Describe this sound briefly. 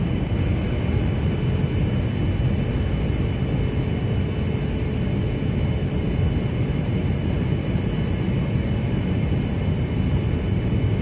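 Steady cabin roar of a Boeing 737-800 in flight, heard inside the cabin by the wing: its CFM56-7B turbofans and the rush of air, with a thin steady whine above the low rumble.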